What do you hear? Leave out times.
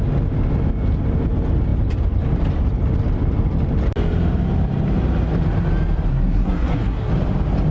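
Car engine and road noise heard from inside the cabin while driving, a steady low drone whose pitch shifts slightly, with a few faint knocks.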